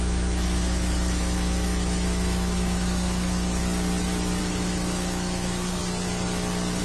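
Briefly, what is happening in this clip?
Steady electrical mains hum with a faint hiss running under it.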